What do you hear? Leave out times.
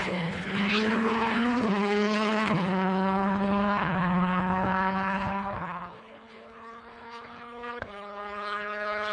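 World Rally Car engine at full throttle: the Volkswagen Polo R WRC's 1.6-litre turbocharged four-cylinder passes close by, its note stepping up through the gears.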